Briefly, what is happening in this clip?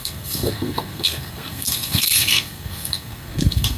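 Small metallic clicks and scrapes of an electrical outlet and its wires being handled while the wires are fitted to the screw terminals. The sharp ticks come at irregular moments.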